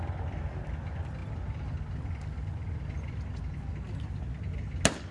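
A single M1 Garand rifle shot cracks out near the end, sharp and sudden over a steady low rumble.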